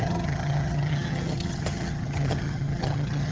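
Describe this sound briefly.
Dirt bike engine labouring up a steep, rocky hillclimb.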